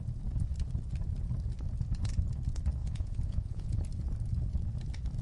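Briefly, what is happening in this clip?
Wood fire crackling in a fireplace: irregular sharp pops and snaps over a steady low rumble of burning logs.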